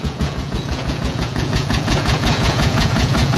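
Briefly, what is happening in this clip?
Venn-Severin single-cylinder two-stroke hot bulb diesel engine of about 1,000 cubic inches, circa 1925, running after start-up with a rapid, even exhaust beat that swells and eases in loudness.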